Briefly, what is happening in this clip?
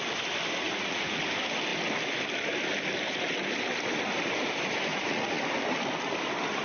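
Rocky mountain stream rushing and splashing over boulders in a small cascade, a steady loud noise of water.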